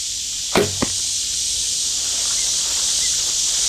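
An arrow from a Black Widow PCH recurve bow being shot and striking a foam 3D moose target: two sharp knocks a quarter second apart, about half a second in.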